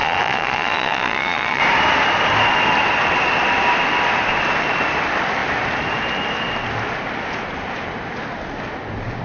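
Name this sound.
applause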